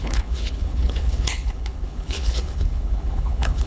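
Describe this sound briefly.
Small metal clicks and clinks of a vintage Wahl barber clipper's blades and screws being handled and fitted onto its head.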